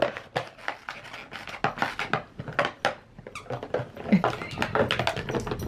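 A miniature schnauzer chewing and gnawing a thick plastic water bottle: a busy, irregular run of plastic crackles, clicks and squeaks. A short dog vocal sound comes near the end.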